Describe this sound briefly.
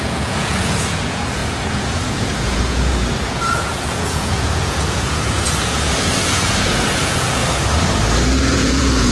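Road traffic on a city street.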